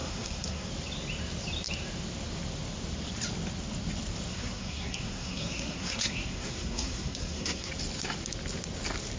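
A bird calling in short high chirps, two groups of three or four about four seconds apart, over a steady low rumble. Scattered clicks and rustles of footsteps on a dirt trail come more often in the second half.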